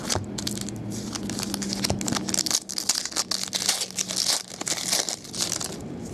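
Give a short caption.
Foil trading-card pack crinkling and tearing as it is opened by hand, a dense run of crinkles and small clicks, with the cards inside rustling as they are handled.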